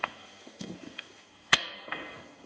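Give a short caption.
Horse being saddled.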